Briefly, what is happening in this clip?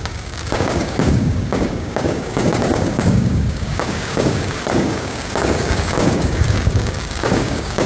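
Aerial fireworks display: shells and rockets bursting overhead in a steady barrage of sharp bangs, one after another without a break.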